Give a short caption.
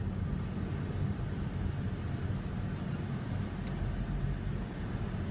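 Steady low rumble of a car driving on a wet road, heard from inside the cabin, with a few faint ticks.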